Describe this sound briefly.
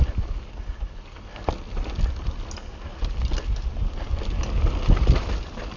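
Mountain bike riding fast down dirt singletrack: wind rumbling on the microphone over tyre noise on dirt, with frequent knocks and rattles from the bike over bumps.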